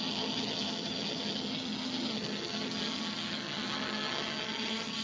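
DJI F450 quadcopter's four brushless motors and propellers in flight, heard loud and close from on board: a steady buzzing hum whose pitch wavers a little as the throttle changes.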